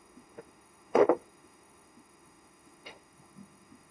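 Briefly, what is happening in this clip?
Glassware sounds while water is added to a whisky.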